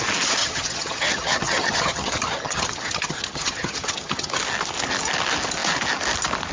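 Horses' hooves clip-clopping on a dirt trail strewn with dry leaves, an irregular run of hoof strikes from more than one horse.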